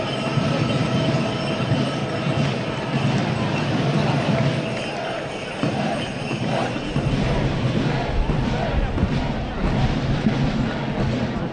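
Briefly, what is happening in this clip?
Steady murmur of a large crowd of spectators.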